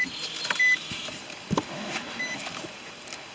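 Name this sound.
car chime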